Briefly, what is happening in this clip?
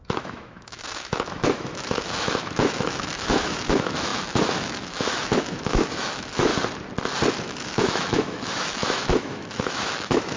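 Cairo Crackling consumer firework going off.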